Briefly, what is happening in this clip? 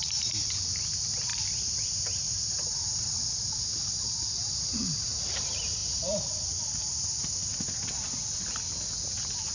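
Steady, high-pitched insect drone.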